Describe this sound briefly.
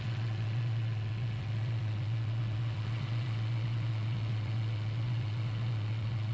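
Subaru WRX STI's turbocharged flat-four boxer engine idling steadily with the hood open, hot from a drive.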